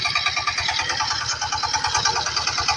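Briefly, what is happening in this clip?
Walking tractor engine running steadily under load as it pulls a disc plough through the soil, with a rapid, even firing beat.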